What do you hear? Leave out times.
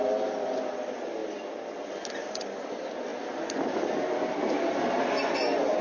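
A motor vehicle engine running.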